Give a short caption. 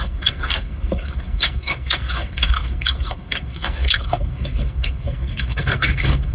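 Close-up chewing of a crispy fried chicken strip: soft, irregular crunches and mouth clicks, with a low steady hum underneath.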